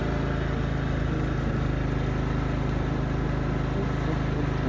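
Gasoline lawn mower engine running steadily at an even speed.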